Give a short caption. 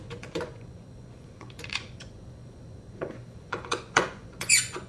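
T25 Torx screwdriver backing a screw out of a leaf blower's plastic engine cover: a few light clicks.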